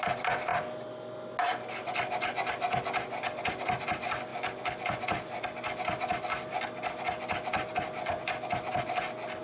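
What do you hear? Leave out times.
Chef's knife rapidly mincing garlic on a wooden cutting board.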